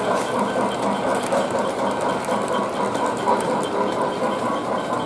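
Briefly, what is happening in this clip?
O gauge model passenger cars rolling along three-rail track.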